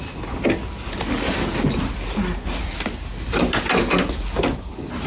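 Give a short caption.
Horse tack being handled against a wooden stable door: a saddle, a bridle with its metal bit and buckles, and saddle pads shifted about, giving a string of short knocks and metal clinks.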